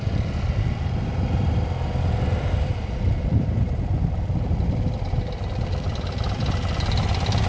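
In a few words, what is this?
motorcycle engine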